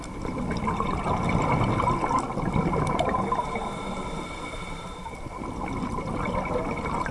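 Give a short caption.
Scuba breathing through a regulator heard underwater: a short hissing inhale.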